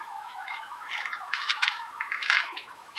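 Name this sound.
water dripping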